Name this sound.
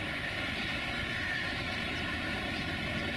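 diesel locomotive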